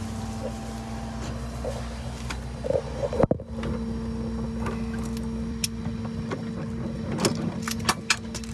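A vehicle engine idling steadily, a low even hum with a second higher tone. Knocks and rubbing from the phone being handled come about two and a half to three and a half seconds in, then a few sharp clicks near the end.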